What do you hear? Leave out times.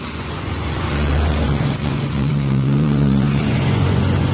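Honda GX35 four-stroke brush cutter running steadily at cutting speed, its nylon line whipping through grass along a curb.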